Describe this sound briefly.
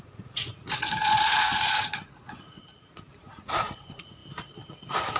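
Dry vermicelli sizzling as it drops into hot ghee in a frying pan.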